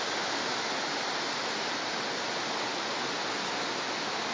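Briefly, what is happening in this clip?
A tall waterfall in full flow, plunging into a rock pool: a steady, loud rush of falling water.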